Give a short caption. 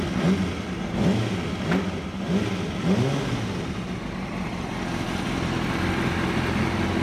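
Kawasaki ZX6R's inline-four engine idling steadily.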